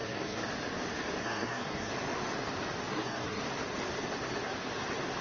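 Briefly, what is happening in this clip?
SS8 electric locomotive and its train of 25T passenger coaches passing.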